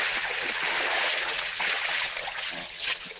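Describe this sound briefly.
Brown bear wading in a muddy puddle, water splashing and sloshing around its legs.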